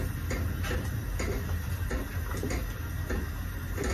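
Wooden spoon stirring pasta in a stainless steel pot, knocking and scraping against the pot in light clicks about two to three times a second.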